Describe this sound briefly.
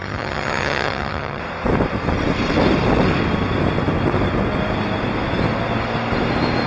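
Honda Gold Wing motorcycle engine running steadily at cruising speed.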